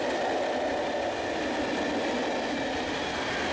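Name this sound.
freight train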